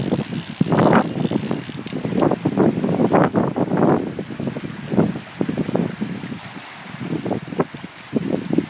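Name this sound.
fishing reel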